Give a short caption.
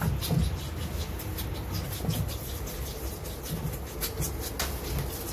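White-tailed deer fawns suckling at bottles in a rack, making many quick smacking and sucking clicks.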